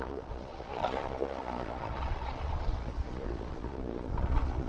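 Wind rushing over the microphone at speed, with the skis hissing and scraping over hard-packed snow as they are towed along.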